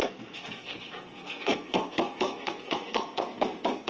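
A dog making a rapid, regular run of short, sharp vocal sounds, about four a second, starting about one and a half seconds in. One sharp sound comes at the very start.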